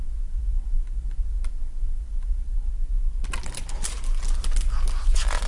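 Pages of a hardcover picture book being handled and turned: paper rustling and rubbing with quick ticks, starting about halfway through. Before that there is only a low hum and a few faint clicks.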